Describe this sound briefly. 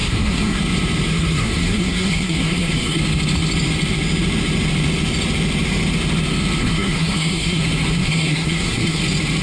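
Robinson R66 turbine helicopter's engine and rotors running steadily in flight, heard from inside the cockpit as an even, unchanging drone with a hiss on top.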